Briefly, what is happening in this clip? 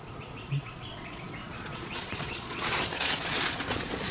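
Swamp-forest ambience: a steady high-pitched insect drone with a run of short chirps.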